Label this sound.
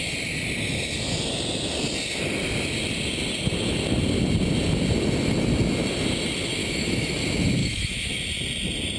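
wind noise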